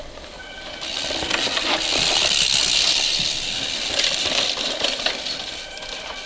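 A mountain bike passing close on a dirt trail: the tyre noise swells about half a second in, peaks in the middle and fades, with light metallic clinking from the chain and drivetrain.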